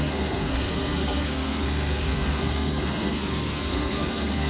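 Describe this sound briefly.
CNC milling machine cutting a plastic block: a steady hiss of the cutter and air blast over a low spindle hum.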